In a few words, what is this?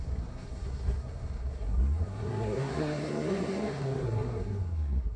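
van engine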